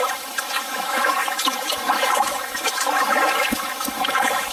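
Kayak paddle strokes: water splashing and trickling off the paddle blades in an irregular run of small splashes.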